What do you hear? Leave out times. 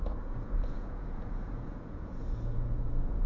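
Car driving slowly, heard from inside the cabin: a steady low rumble of engine and tyres.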